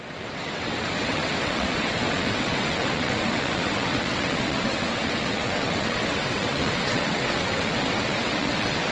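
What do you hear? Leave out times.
Steady rush of a waterfall.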